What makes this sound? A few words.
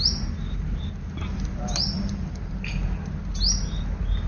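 bird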